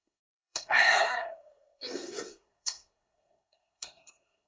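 Close-up eating sounds of a man having hot rice porridge from a spoon. There is a loud breathy mouth sound about a second in and a softer one around two seconds. A few light clicks of a metal spoon against the porcelain bowl come near three and four seconds.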